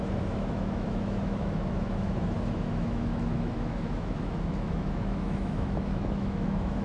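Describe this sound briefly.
Deep, steady machinery drone of a large ship's engine, holding one low hum throughout, with wind rumbling on the microphone.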